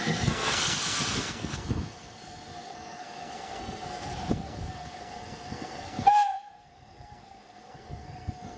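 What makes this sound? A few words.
steam locomotive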